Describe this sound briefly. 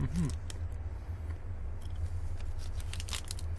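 A plastic Snickers Pecan candy-bar wrapper being torn open and crinkled in several short bursts of crackling, over a steady low hum.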